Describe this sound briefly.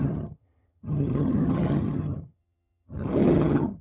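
Monster roars and growls made from a human voice, transformed in real time by the Dehumaniser voice-processing software.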